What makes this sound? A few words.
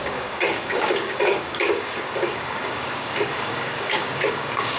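drill press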